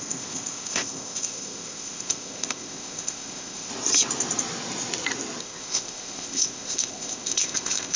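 Scattered light clicks and taps of small tools and plastic model parts being handled on a desk, with a cluster of sharper clicks about six and a half to seven and a half seconds in.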